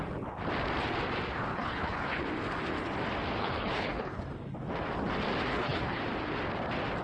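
Wind buffeting the microphone of a camera riding on a mountain bike along a dirt trail, a loud continuous rush with a heavy low rumble, easing briefly about four and a half seconds in.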